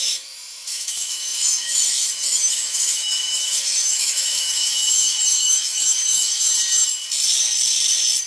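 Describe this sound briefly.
Angle grinder grinding the steel frame of a welded iron gate: a loud, steady grind.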